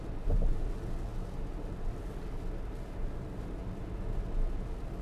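Steady low rumble of tyre and wind noise inside the cabin of a Tesla Model S at highway speed, with no engine sound from the electric drive.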